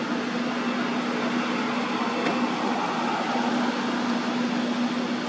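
Steady mechanical hum: one constant low tone over an even hiss, with a faint click near the end.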